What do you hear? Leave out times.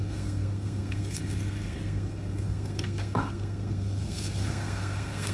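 Small hard-plastic toy furniture and a doll being handled and set down on a hard surface: scattered light clicks and taps, four of them sharper.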